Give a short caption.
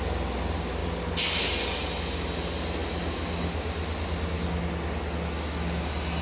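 Sanyo Electric Railway commuter train moving slowly along the platform.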